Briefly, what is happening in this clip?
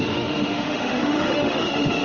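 London Northwestern Railway Class 350 Desiro electric multiple unit running into the platform, getting steadily louder as it draws alongside, with a steady whine over the rumble of the wheels on the rails.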